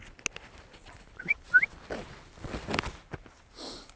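Footsteps through heather with the rustle and knock of clothing and kit as a man walks uphill. About one and a half seconds in come two short rising squeaks.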